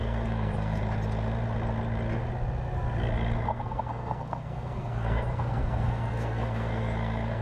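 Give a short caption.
Heavy diesel engine of road-building machinery running steadily under work.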